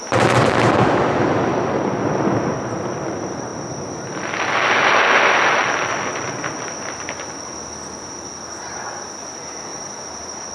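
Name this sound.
firework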